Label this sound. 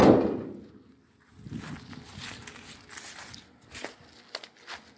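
trunk lid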